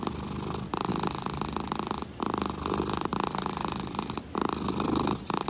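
A domestic cat purring loudly right up against the microphone, in stretches of about a second broken by short pauses for breath.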